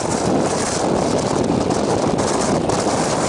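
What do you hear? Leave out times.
Steady rush of wind on the microphone and the rumble of a passenger train running at speed, heard from an open coach window or door.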